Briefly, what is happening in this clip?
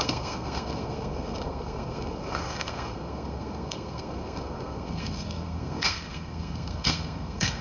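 Hatchet blows on wood.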